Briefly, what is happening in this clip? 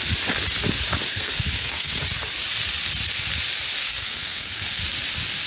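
Bacon slices sizzling on a steel griddle over a wood fire: a steady frying hiss, with intermittent low rumbling underneath.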